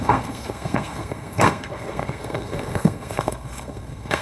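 Plastic front bumper cover of a Porsche Panamera being pulled loose from its clips and handled: a series of clicks and knocks, the loudest a sharp knock about one and a half seconds in.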